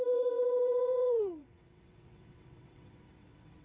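A girl's long, loud held "moo" call in imitation of a cow. It rises in pitch at the start, holds one steady note for about a second and a half, then falls away.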